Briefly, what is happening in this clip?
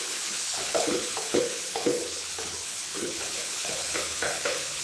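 Marinated chicken and galangal spice paste sizzling in hot oil in a wok.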